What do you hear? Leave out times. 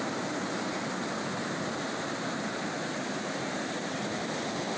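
Small surf waves breaking and washing up a sandy beach, a steady rush of sea noise with no single crash standing out.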